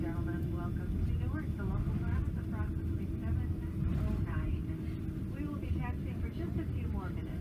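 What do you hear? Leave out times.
Deep cabin rumble of a Boeing 777-200 rolling along the runway after landing, slowly getting quieter as the aircraft slows.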